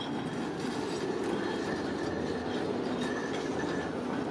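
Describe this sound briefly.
City trams rolling along street tramway rails.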